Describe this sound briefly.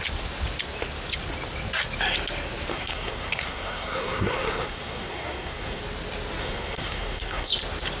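Close-up mouth sounds of a man eating boiled chicken by hand: chewing and many short sharp smacks and clicks scattered throughout.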